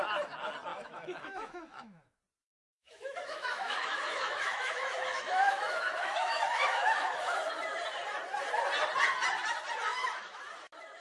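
Laughter: a burst that stops about two seconds in, then after a short pause a longer stretch of laughing that fades out near the end.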